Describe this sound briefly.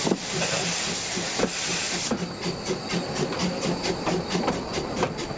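Railway wagon wheels rolling along the rails under a steam-hauled train, with a running clatter of rail-joint clicks and wagon rattle.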